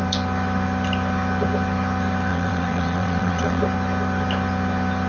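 Steady electrical hum with hiss, and a few faint clicks.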